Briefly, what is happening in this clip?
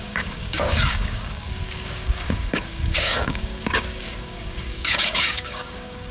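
Snails frying in oil with onion and tomato in a metal pot, stirred with a perforated steel ladle.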